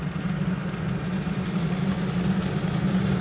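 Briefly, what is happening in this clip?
Steam locomotive hauling a freight train, approaching and growing steadily louder.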